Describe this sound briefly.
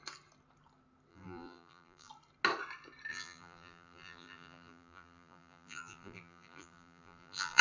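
A person chewing food close to the microphone, with a few clinks of a metal spoon on a ceramic plate, in short separate bursts with quiet between.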